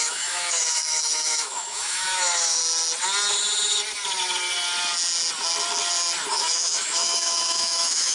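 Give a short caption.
Electric jigsaw cutting a curve through glued pallet-wood slats: the blade rasps steadily while the motor's whine wavers up and down in pitch as the load on the blade changes.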